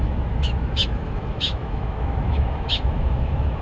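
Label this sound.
bird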